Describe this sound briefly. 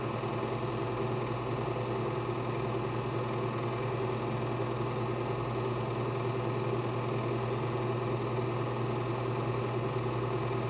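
Home-movie film projector running during playback of a silent reel: a steady, unchanging motor hum with light mechanical ticking.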